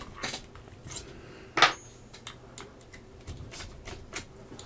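Small metal tools and drill bits being handled on a workbench while a different drill bit is picked out: scattered light clicks and clinks, with one sharper clack about two seconds in.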